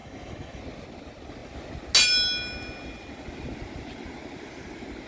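Steady wind and surf noise, broken about one and a half seconds in by a single sharp, bell-like metallic ding that rings for about a second.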